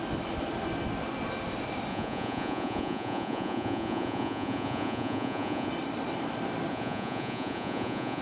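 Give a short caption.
Large engine lathe running, turning a huge counterweighted crankshaft that is being trued up: a loud, steady mechanical drone.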